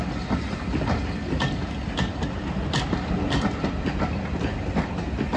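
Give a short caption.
Steam-hauled train running past, with a fast regular beat and the clickety-clack of wheels over rail joints over a steady rumble, thinning to scattered clicks later.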